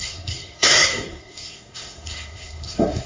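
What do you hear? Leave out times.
Metal fork clinking against a ceramic bowl while working raw minced beef tartare.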